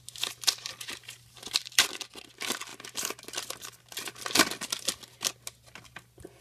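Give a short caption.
The foil wrapper of a 2002 Bench Warmer Series 1 trading-card pack being torn open and crinkled by hand: a run of crackling tears.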